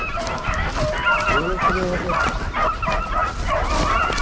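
A pack of beagles baying together on a rabbit's trail, several wavering voices overlapping without a break.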